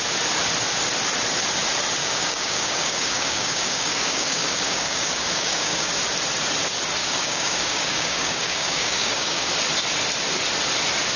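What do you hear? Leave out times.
Heavy rain pouring steadily onto brick-tiled paving and walls: a dense, even hiss with no let-up.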